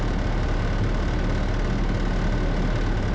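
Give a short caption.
Class 33 diesel locomotive's Sulzer eight-cylinder engine running steadily, heard from inside the cab, with no change in pitch or load.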